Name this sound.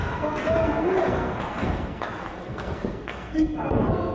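wrestling ring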